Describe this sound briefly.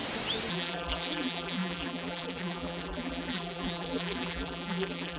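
Birdsong: scattered bursts of short high chirps over a steady hiss of background noise, with a faint low voice running underneath.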